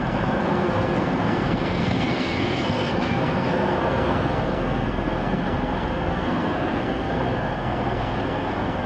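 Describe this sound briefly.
First TransPennine Express Class 185 diesel multiple unit running into the station.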